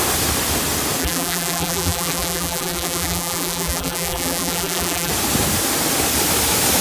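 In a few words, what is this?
waterfall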